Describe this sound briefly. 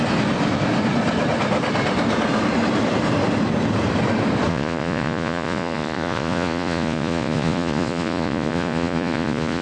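Loud, steady rolling noise of a double-stack intermodal train's steel wheels on the rails as its container well cars pass close by, with frequent clacks of wheels over the rail.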